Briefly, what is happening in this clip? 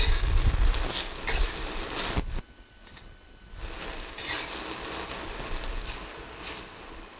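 A metal wok spatula scrapes and tosses cabbage around a wok while it sizzles over the heat. The cabbage is cooking down in a little added water. A few dull knocks of the spatula against the pan come through.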